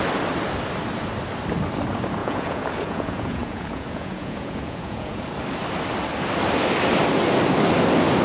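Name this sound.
sea waves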